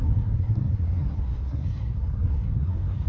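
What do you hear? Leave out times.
Car cabin noise while driving: a steady low rumble of the engine and tyres on a paved road.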